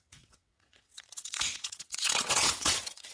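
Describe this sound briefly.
Slime and soft modelling clay being squeezed, stretched and pulled apart by hand over a bowl of foam beads: irregular sticky tearing and crackling.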